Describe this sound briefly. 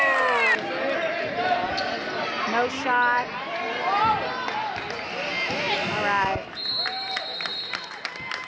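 Basketball play on a gym's hardwood court: the ball bouncing as it is dribbled, and many short high sneaker squeaks as players cut and stop, with spectators' chatter echoing in the hall.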